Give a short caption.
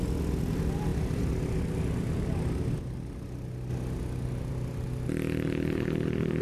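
Diesel engine of a Fuso self-loader truck running under load as it hauls an excavator uphill, with a motorcycle passing.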